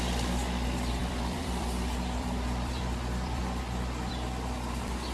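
A motor vehicle engine idling close by: a steady low hum.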